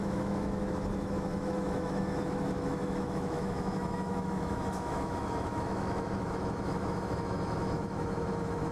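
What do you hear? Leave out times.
Karosa B961 articulated city bus heard from inside the passenger cabin while running: a steady engine and drivetrain drone, with a whine that slowly falls in pitch.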